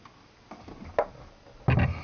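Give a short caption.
The metal case of a Kenwood TS-50 transceiver being handled on a bench. A few light clicks come first.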